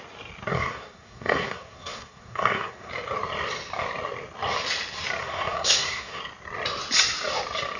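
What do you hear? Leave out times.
Rutting fallow bucks croaking.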